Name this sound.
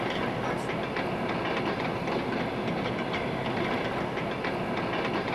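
train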